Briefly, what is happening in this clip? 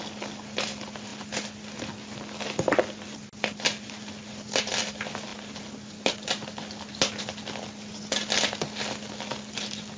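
Blocks of gym chalk squeezed and crushed by hand: dense crunching and crackling as the chalk breaks apart and crumbles into powder.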